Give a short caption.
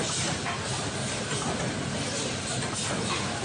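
Packing-line machinery in an ice cream factory running steadily, with a wire-mesh conveyor belt rumbling and light, irregular rattling and clatter over it.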